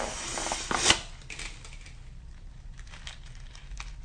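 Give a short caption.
Close-up handling of water balloons and slime ingredients.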